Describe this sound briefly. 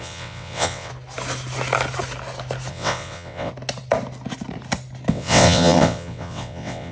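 Hands tearing and crinkling packaging during an unboxing, with sharp clicks and taps scattered through it and a steady low hum underneath.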